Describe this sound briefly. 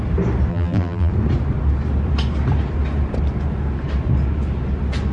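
Steady low rumble of restaurant background noise, with scattered light clicks and knocks from the table.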